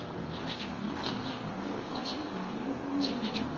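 Small birds chirping over and over, with a low, soft, wavering coo of a pigeon, over a steady background hiss.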